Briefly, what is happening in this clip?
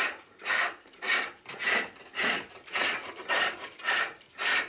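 Hook tool cutting inside a wooden box turning on a pole lathe.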